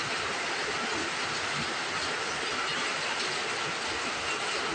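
Steady hiss of heavy rain falling.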